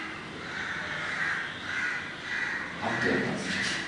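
Crows cawing: a short run of harsh calls in quick succession.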